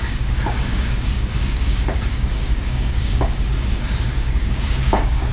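Gloved hand and the steam head of a vertical garment steamer brushing and rubbing against a hanging shirt, about six short strokes with the loudest right at the start, over a steady low hum.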